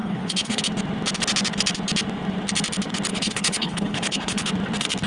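MIG welder arc crackling and sputtering as exhaust pipe joints are welded under the car, in short runs with brief pauses between them, over a steady low hum.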